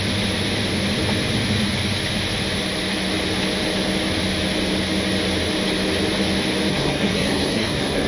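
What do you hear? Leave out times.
Embraer E-190's GE CF34 turbofan engines heard from inside the cockpit, a steady whine and drone with cockpit air hiss while taxiing.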